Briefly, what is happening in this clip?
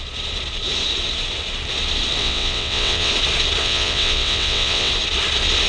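Wind rushing over a helmet-mounted camera while riding a Kawasaki motorcycle, with the bike's engine and road noise underneath.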